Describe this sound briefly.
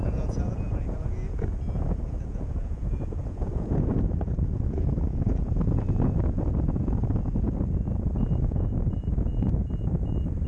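Wind buffeting the microphone in flight under a tandem paraglider, with a variometer beeping in runs of short high beeps whose pitch creeps upward, the sign of rising air.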